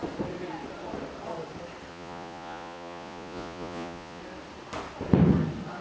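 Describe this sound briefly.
Indistinct chatter of many people training in a karate class.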